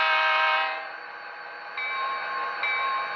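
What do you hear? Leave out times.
Sound decoder of an Athearn SD50 model diesel locomotive playing through its small speaker.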